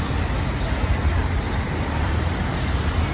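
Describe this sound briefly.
Wind buffeting a phone's microphone: a steady, fluttering low rumble over an even outdoor hiss.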